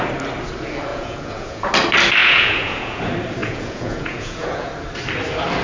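Sharp clicks of billiard balls striking in a large hall with a short echo: one right at the start and a quick cluster about two seconds in.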